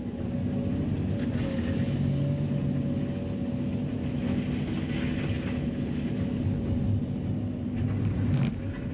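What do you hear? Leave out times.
Kobelco SK330-10 tracked excavator's diesel engine running steadily under hydraulic load while the steel bucket digs into broken rock, with a few scattered knocks and scrapes of bucket on stone.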